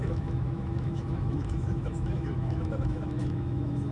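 Inside an airliner cabin while taxiing after landing: a steady low rumble and hum from the engines at idle and the rolling aircraft, with indistinct passenger chatter underneath.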